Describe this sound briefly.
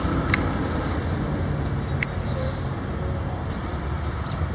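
Diesel-electric freight locomotives, a CN SD70M-2 leading a C44-9W, rumbling as they approach, the engine drone growing steadily louder.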